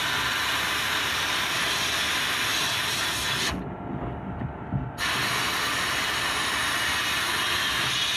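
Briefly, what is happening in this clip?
Sandblast cabinet gun blasting abrasive onto rusty steel toy parts: a loud steady hiss that stops briefly several times and starts again.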